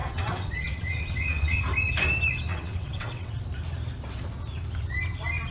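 Pekin ducklings peeping: quick runs of short high peeps, one run starting about half a second in and another near the end.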